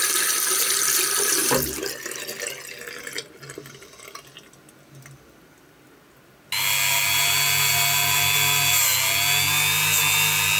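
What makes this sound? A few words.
rotary tool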